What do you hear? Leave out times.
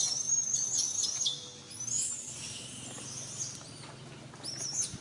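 Newborn long-tailed macaque squealing in distress, high wavering squeals in several bouts.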